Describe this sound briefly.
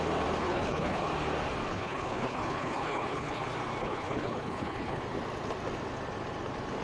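Motor scooter riding along a street: a steady low engine drone under road noise, with wind rushing over the microphone and a few short knocks along the way.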